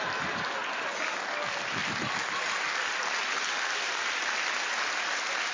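An audience applauding steadily in response to a joke.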